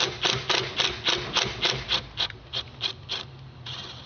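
Ratchet wrench turning a Torx T25 bolt out, clicking in an even rhythm of about three clicks a second. The clicking stops about three and a half seconds in, as the bolt comes free.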